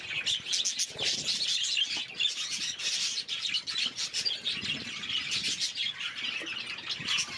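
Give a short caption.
A flock of small aviary birds chirping and chattering without pause in a dense, high-pitched twitter.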